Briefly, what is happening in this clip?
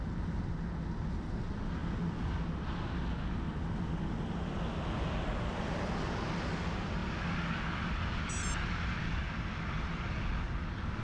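Steady rush of wind on the camera microphone and tyre noise from a gravel bicycle being ridden, under a low steady hum.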